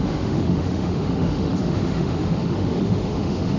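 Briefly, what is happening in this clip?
Interior ride noise of an R160B Siemens subway car running at speed: a steady rumble of steel wheels on the rails with occasional light clicks.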